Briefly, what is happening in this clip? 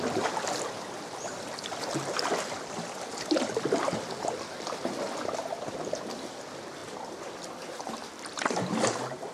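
Sea water lapping and trickling around a kayak, with irregular small splashes and drips from paddle strokes.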